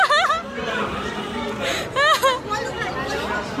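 Voices in a room: a high-pitched young child's voice calling out near the start and again about two seconds in, over background chatter.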